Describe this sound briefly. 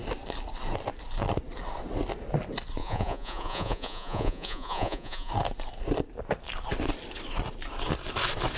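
Close-miked crunching and chewing of crumbly, powdery frozen ice: a continuous run of crisp bites and crackling chews.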